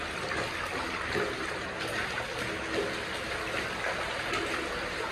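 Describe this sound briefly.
Water trickling and flowing steadily through a tunnel.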